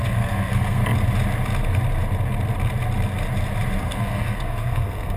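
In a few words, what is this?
wind noise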